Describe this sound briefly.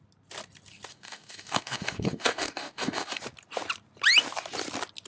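Battery pack being wrenched out of a fire-warped plastic crate: plastic crackling, creaking and scraping.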